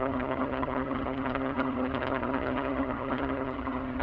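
SUV engine running steadily at low revs on a slow descent, heard muffled from inside the cabin, with frequent small irregular clicks and rattles.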